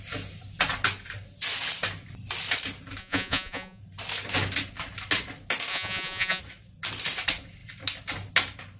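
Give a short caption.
Plastic keycaps being pulled off a Razer Cyclosa membrane keyboard by hand: a dense, irregular run of sharp plastic clicks and light clatter as the caps snap free and are dropped onto a pile of loose keycaps.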